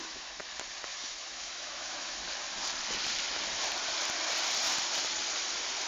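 A 4x4 off-road vehicle driving through mud and water, a rushing, splashing noise that grows louder as it comes closer, peaking about four and a half seconds in.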